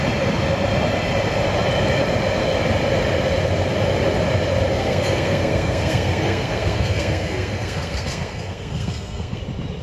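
Freight train wagons rolling past over the rails with a steady rumble and some sharp wheel clicks; the sound fades over the last few seconds as the tail of the train moves away.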